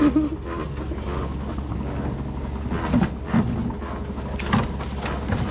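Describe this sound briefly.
Old Hero Honda motorcycle's single-cylinder engine running steadily as the winch that hauls the Chinese fishing net up and down.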